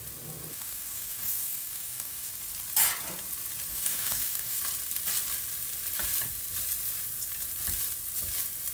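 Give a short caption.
Scrambled egg and sliced pork sizzling in a nonstick wok as a silicone spatula stirs and scrapes them, with frequent short scraping clicks over a steady hiss.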